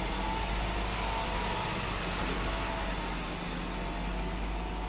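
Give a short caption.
Junjin truck-mounted concrete pump running: a steady low diesel rumble with a whine that rises and falls over and over.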